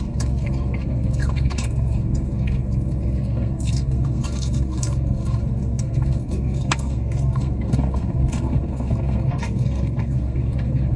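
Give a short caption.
Chewing and biting into a fried chicken wing, with many scattered sharp mouth clicks, over a steady low hum.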